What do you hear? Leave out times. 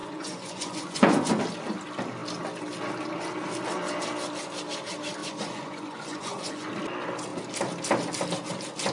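Solvent running from a parts washer's flexible nozzle and splashing in the tank as a metal part is scrubbed by hand, with many short scrubbing strokes and a steady hum underneath.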